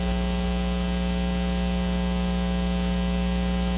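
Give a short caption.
Steady electrical mains hum with a buzzing edge, unchanging, with no other sound over it.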